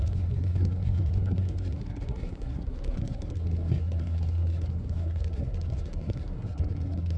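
Steady drone of a vehicle's engine and tyres on the road, heard from inside the cabin while driving, with an even hiss over it.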